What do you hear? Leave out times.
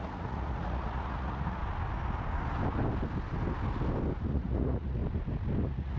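Wind rumbling on the microphone of a moving bicycle. Road traffic swells and fades several times as vehicles pass.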